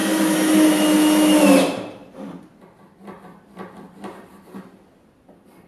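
Cordless drill boring into a pine board, running with a steady hum that grows louder for about two seconds and then stops. Then come faint scratches and taps of a pencil marking the wood.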